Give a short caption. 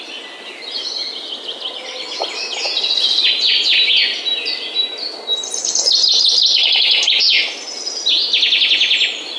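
Birds singing.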